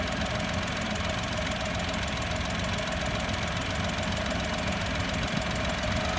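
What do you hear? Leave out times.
Honda Acty HH5's small three-cylinder engine idling steadily during an air-conditioning refrigerant charge.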